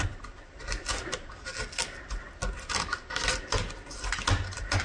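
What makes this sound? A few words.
hand tools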